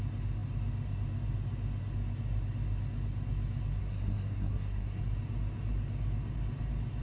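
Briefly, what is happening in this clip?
Semi truck's diesel engine running steadily as the truck drives slowly, heard from inside the cab as an even low rumble.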